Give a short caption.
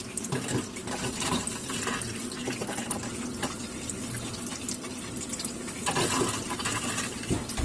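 Water running steadily through a freshly refilled RV hot-water line and tap, after the hot side was drained to splice in a Shark Bite tee; the flow is pushing out trapped air.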